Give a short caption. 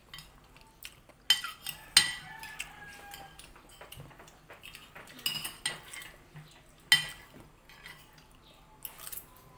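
Spoons and forks clinking and scraping against plates as children eat rice and curry, in scattered irregular clicks with a few sharper knocks.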